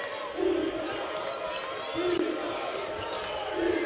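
A basketball being dribbled on a hardwood court, with a few low thumps from the ball over a steady background of arena crowd noise and faint voices.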